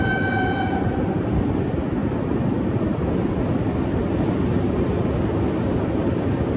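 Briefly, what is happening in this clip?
Passenger train running over a steel truss bridge, heard from an open coach doorway: a steady, loud rumble of wheels on the rails mixed with rushing wind.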